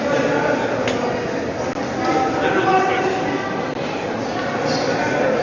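Several people talking at once, their voices indistinct in a large hall, with one sharp click about half a second in.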